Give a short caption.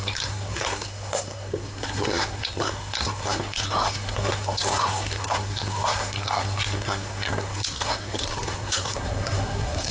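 Close-miked chewing of two people eating rice and fish with their hands, full of irregular wet mouth clicks and smacks. A steady low hum runs underneath.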